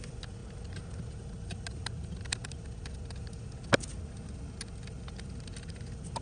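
Scattered small metal clicks and ticks of a screwdriver working the terminal screws on a pool pump motor's wiring board, with one sharper click about three and a half seconds in, over a steady low background hum.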